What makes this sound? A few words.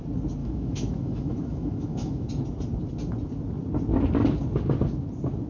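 car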